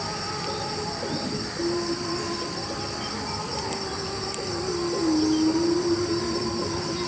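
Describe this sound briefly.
Insects chirring in a steady, continuous high chorus.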